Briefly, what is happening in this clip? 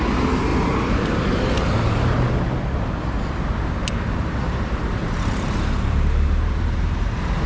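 City street traffic: a steady low rumble of cars going by.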